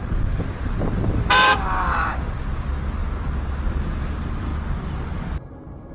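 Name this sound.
car horn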